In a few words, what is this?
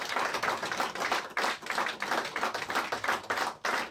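audience applause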